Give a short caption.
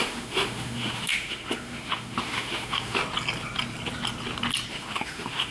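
Close-up chewing of a crunchy fried shrimp: irregular crisp crunches of the breading, a few louder than the rest.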